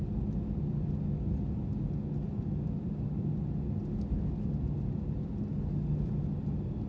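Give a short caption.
Airbus A320 cabin noise while taxiing: a steady low rumble from the engines and airframe heard from a seat by the wing, with a faint steady hum and a few light clicks.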